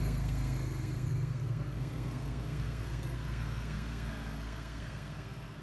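Motor vehicle engine running with a steady low hum that slowly fades.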